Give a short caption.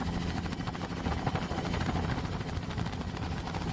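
Helicopter in flight, heard from on board: the rotor and engine run with a steady hum and a constant rush of noise.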